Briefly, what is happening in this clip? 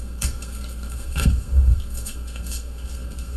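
Baseball trading cards being flipped through by hand: light flicks and slides of card against card.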